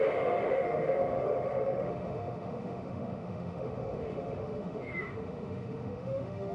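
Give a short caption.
Cat-like yowling.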